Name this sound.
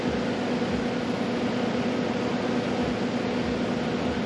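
machinery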